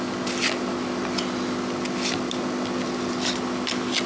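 Upper Deck trading cards handled in the hands, one slid from the front of the stack to the back: a few soft, short card flicks and rustles over a steady low hum.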